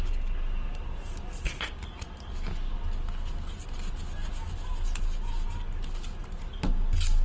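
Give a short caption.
Sports trading cards being handled and shuffled through by hand: scattered light clicks and taps of card stock.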